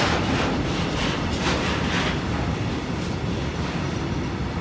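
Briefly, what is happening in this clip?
Container freight wagons rolling past at close range, with steady wheel-on-rail rumble and rhythmic clickety-clack knocks as the wheelsets cross rail joints.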